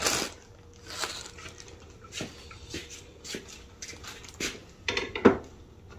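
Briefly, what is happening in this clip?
Handling noises: plastic packaging rustling and parts being picked up and set down, in short scattered bursts.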